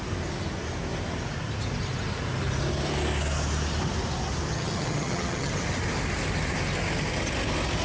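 Street traffic: a motor vehicle passes close by, its engine rumble swelling about two and a half to three and a half seconds in, followed by a rising hiss of tyre and traffic noise.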